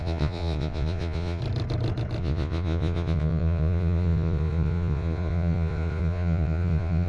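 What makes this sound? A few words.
outboard motor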